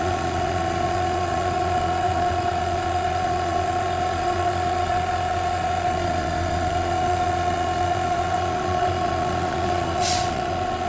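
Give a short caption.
Auto Crane service crane on a truck body running, a steady whine of several constant tones as its hoist lowers the hook.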